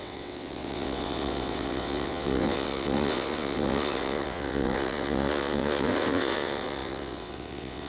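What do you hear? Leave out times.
Echo handheld two-stroke leaf blower running steadily at high throttle.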